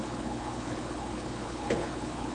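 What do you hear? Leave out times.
Steady background hum of the room, like a fan or ventilation.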